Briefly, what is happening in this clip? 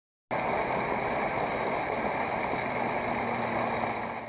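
Steady engine-like running sound for a miniature DIY toy tractor.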